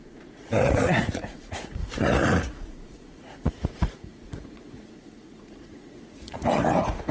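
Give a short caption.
Poodle growling in three rough bursts as a hand reaches toward the bone she is guarding: possession aggression (resource guarding) over a toy.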